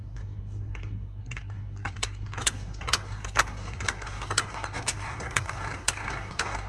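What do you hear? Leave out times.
Spectators applauding at a tennis match.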